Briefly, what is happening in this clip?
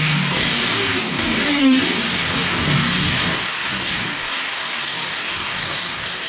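Corded electric drill turning slowly.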